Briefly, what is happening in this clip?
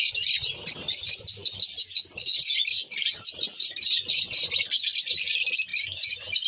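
A flock of peach-faced lovebirds, mostly lutino, chattering with a dense stream of rapid, high-pitched chirps, broken by a few brief pauses.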